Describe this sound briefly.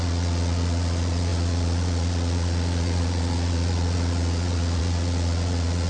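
Glasair I RG light aircraft's piston engine and propeller droning steadily in cruise flight, heard inside the small cabin as a deep, even hum over a constant rush of air.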